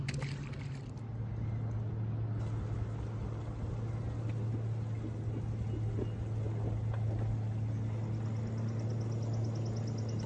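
Boat motor humming steadily at a low pitch, dropping slightly in pitch about a second in. A faint, fast ticking joins near the end.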